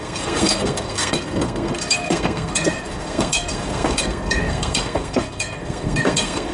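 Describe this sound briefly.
Steel wheels of a slow-moving vintage electric train rolling along the rail right beside a microphone at track level, with a continual run of clicks and clacks from the wheels over the rail.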